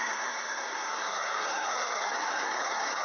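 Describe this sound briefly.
Quad bike engines running as the quads ride by, over a steady rushing noise that swells and eases slightly.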